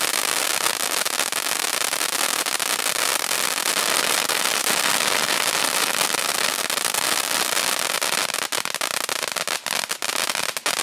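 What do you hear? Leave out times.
Wolff 6405 Familie Juweel compound fountain firework spraying sparks.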